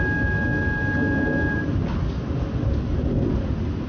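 Loud, uneven low rumble buffeting a phone's microphone, typical of wind outdoors. A thin, steady high tone sounds over it for the first two seconds, then stops.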